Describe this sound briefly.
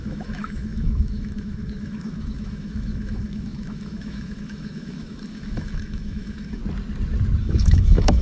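Water lapping and trickling against a kayak hull, over a steady low wind rumble.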